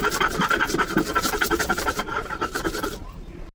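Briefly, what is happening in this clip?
Stone hand-grinder (nora) rubbed back and forth over a chiselled stone slab (sil), rasping in quick repeated strokes as it grinds cumin seeds into paste.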